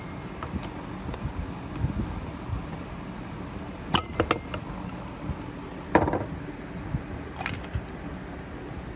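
Flathead screwdriver prying the plastic float bowl off a Briggs & Stratton all-plastic lawn mower carburetor over a metal parts tray. Quiet working noise, then a few sharp clicks and clinks a little past halfway as the bowl separates.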